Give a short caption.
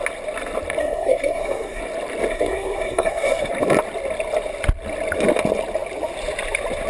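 River water heard underwater.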